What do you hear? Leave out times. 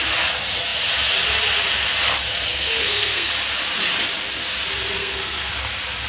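Chowmein noodles with paneer sizzling in a hot iron kadhai as they are tossed and stirred.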